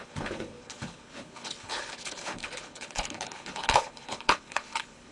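Scattered rustles, taps and knocks from someone off-camera fetching and handling things. The knocks are loudest about four seconds in, and there is a sharp click near the end.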